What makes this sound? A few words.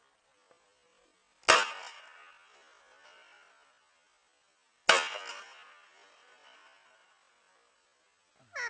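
shotgun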